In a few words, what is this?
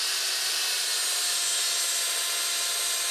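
miter saw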